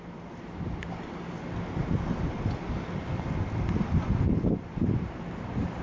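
Wind gusting against the microphone in irregular low buffets, the loudest thing here. Under it are the steady hiss of rain and the low, even hum of a standing NJ Transit bi-level commuter train.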